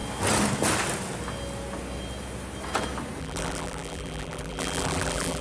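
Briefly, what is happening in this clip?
Kobelco hydraulic excavator's diesel engine running under load as it digs. Several loud crunches of rock and sand come as the bucket scoops and drops its load, over a steady high beep-beep of a reversing alarm.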